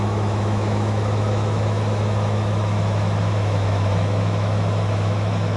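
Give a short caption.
Wheel loader's diesel engine running hard at steady high revs while it pushes soil.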